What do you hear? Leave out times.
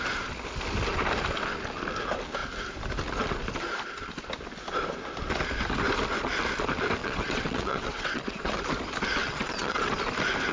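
Mountain bike riding down a dirt forest singletrack: tyres rolling over dirt and leaf litter, with the chain and frame rattling over bumps. Wind rumbles on the bike-mounted microphone.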